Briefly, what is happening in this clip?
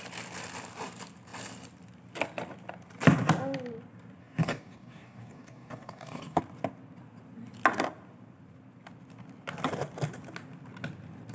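Thin plastic food containers knocking and clicking as a stack of them is handled and pulled apart, with irregular sharp knocks.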